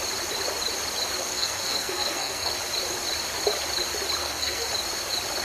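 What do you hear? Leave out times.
A chorus of crickets trilling steadily at two high pitches, over river water flowing.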